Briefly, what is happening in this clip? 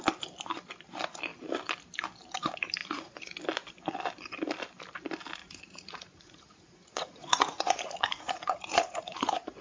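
Close-miked chewing of slices of raw abalone, with crisp, crunchy bites. It comes in two spells.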